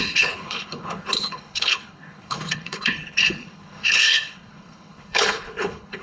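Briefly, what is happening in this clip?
Metal gearbox parts and tools being handled.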